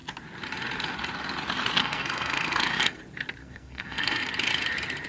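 Model train cars pushed by hand along sectional track, their wheels rattling and clicking over the rails and joints. The noise comes in two runs, a longer one of about three seconds and a shorter one near the end after a brief pause.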